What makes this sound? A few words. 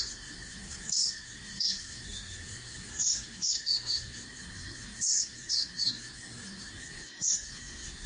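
prinia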